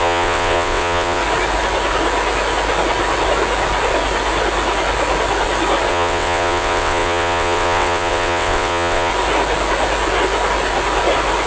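Radio receiver static: a steady hiss from a software-defined radio tuned to the ISS 2-metre downlink in sideband mode, with the station's signal faded out. A steady thin whistle tone runs through the hiss.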